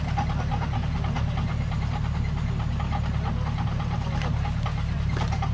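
Off-road 4x4's engine running steadily at idle, with a fast even pulsing throb.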